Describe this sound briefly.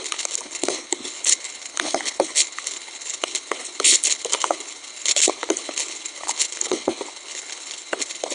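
Irregular sharp taps and light patters, coming singly or in short clusters of a few, with a faint steady high tone underneath.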